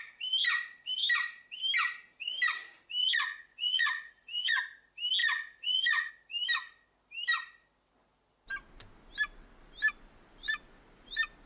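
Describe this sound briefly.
Golden eagle calling.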